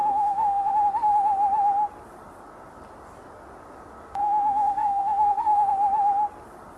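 Owl calling: a long, even trill on one pitch, given twice, each about two seconds long, the second about four seconds in.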